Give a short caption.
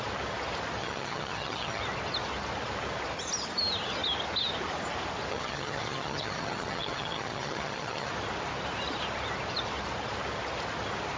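Steady running-water noise like a stream.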